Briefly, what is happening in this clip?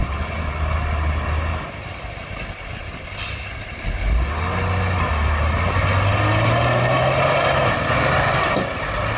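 Heavy diesel dump truck engines running and revving, rising and falling in pitch as the loaded trucks drive and manoeuvre.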